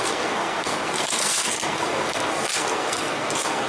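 Aluminium foil crinkling and crackling in a few short bursts as it is handled and gathered up. The sharpest crackle comes about two and a half seconds in, over a steady hiss.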